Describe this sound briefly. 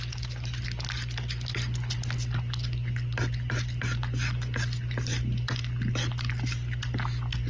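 A cat crunching dry kibble: a quiet, irregular run of small crunches and clicks, with a spoon tapping and scraping on a wooden tray, over a low steady hum.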